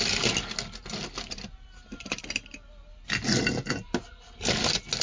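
Small die-cast toy cars being picked up, pushed about and set down on a table, giving clusters of light clicks and clatters about three times.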